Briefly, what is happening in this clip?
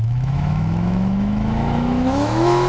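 Modified 2006 Corvette Z06's 7.0-litre LS7 V8, with a stage II cam, long-tube headers, catless X-pipe and muffler mod, heard from inside the cabin. It starts as a low rumble.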